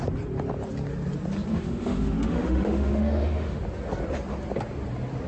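A motor vehicle's engine climbing in pitch over a couple of seconds as it accelerates, over a low rumble, with scattered clicks and rustles.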